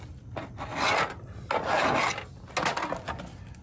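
A flat screwdriver tip scraped hard along galvanized sheet metal, guided by a level, in a few rasping strokes. It is scoring cross-break lines into a duct plenum panel to stiffen it against expansion banging.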